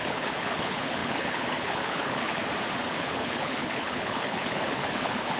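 Steady rush of flowing water in a mountain stream, an even hiss with no change.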